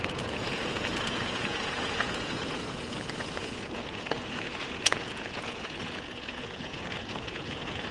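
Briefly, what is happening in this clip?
Bicycle tyres rolling fast over a gravel forest road.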